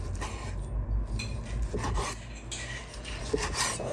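Kitchen knife slicing through steamed tofu-skin rolls on a wooden cutting board: a series of short, separate cutting strokes as the blade goes through the layered skin and filling.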